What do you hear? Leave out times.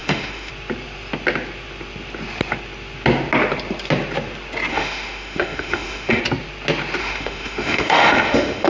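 Hard plastic cover panel of a Whirlpool dishwasher's base being prised off its clips.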